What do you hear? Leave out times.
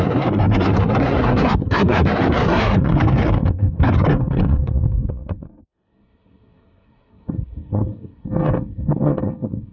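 Strong wind buffeting the camera microphone in loud, uneven gusts.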